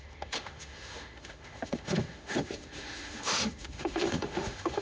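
A string of irregular clicks and knocks, several close together near the end, from hands working plastic engine-bay parts: the air intake box and the mass airflow sensor's wiring connector.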